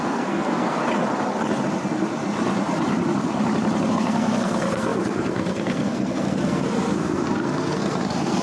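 A classic car's engine running steadily at idle, a rapid even pulsing, with a single sharp click near one and a half seconds in.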